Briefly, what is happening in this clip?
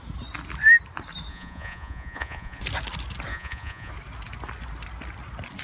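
Footsteps crunching on a gravel track over a low rumble on the microphone.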